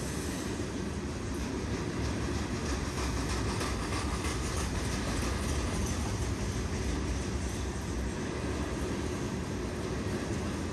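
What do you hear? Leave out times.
Long freight train of open-top stone hopper cars rolling past: a steady rumble and clatter of steel wheels on the rails at an even level.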